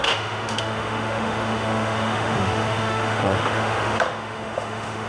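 Food frying in a steel pot on a gas stove while it is stirred with a wooden spatula, which knocks against the pot a few times, over a steady low hum.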